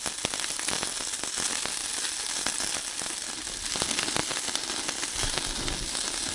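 Meat sizzling on a grill: a steady hiss dotted with many sharp crackles, getting a little louder about halfway through.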